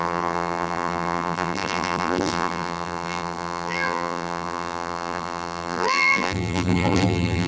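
Domestic cat meowing: a few faint short meows and one loud meow about six seconds in. A couple of sharp knocks come about two and a half seconds in.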